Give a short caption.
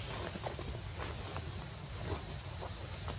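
A steady high-pitched insect chorus drones throughout, with faint scattered clicks and ticks over it.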